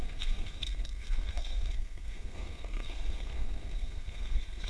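Light water splashing and rustling as a hooked pike thrashes at the surface and is scooped into a landing net beside the boat, over a steady low rumble.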